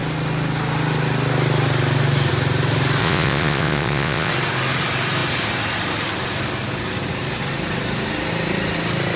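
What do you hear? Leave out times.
Street traffic.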